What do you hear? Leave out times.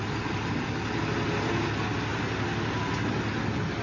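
Diesel engine of a tandem-axle dump truck running steadily at raised revs while its hydraulic hoist lifts the loaded bed to tip out soil.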